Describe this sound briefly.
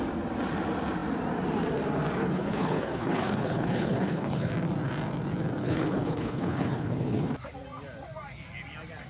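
An aircraft flying past.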